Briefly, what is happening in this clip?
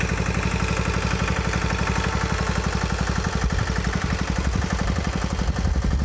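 Engine of a saneda, a motorcycle-based farm tractor, running steadily under load as it pulls a horse-hoe weeder through the soil between cotton rows, with a fast even chugging.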